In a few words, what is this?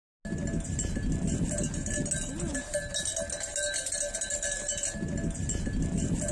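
sheep bells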